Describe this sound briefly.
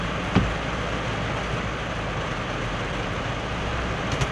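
Heavy rain falling on a car's roof and windshield, heard from inside the cabin as a steady hiss with occasional short low thumps.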